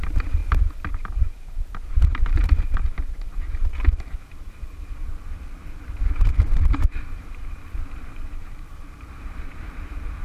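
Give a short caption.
Wind buffeting the microphone of a camera on a mountain bike riding down a rough dirt trail, a constant low rumble, with the bike's frame and parts knocking and rattling as it jolts over ruts and stones.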